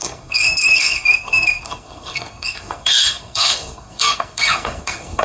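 Short clicks and scrapes with a brief high squeak about half a second in, from hands tightening an electrical wire into a fuse carrier and a meter's screw terminals.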